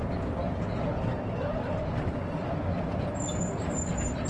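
Kiddie amusement ride running, a steady loud rumble. From about three seconds in there are short, high, repeated squeaks.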